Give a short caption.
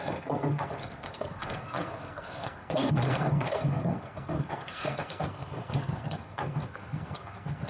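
Irregular rustling, crinkling and soft taps of a foil-faced foam heat-insulation mat being pressed and smoothed by hand onto the underside of a car bonnet.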